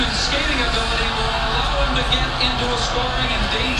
vancouver, granville street, in front of a sports bar
Vancouver, BC, Canada